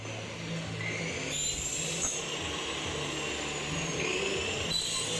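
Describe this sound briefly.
Two sharp knocks.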